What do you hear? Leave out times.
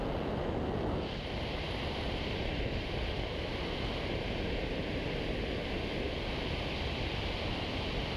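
Loud, steady rush of airflow over a camera mounted on the wing of a glider in flight.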